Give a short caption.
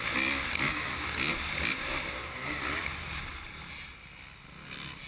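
Motocross dirt bike engine revving up hard and falling off again and again as it is ridden around a dirt track, with several quieter spells where the throttle is closed, and a couple of short knocks.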